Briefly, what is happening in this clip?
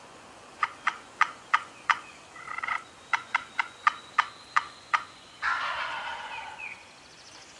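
Wild turkey gobbling.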